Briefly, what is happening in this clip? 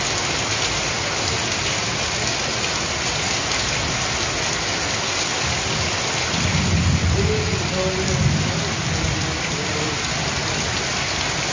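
Steady rain pattering on corrugated tin roofs.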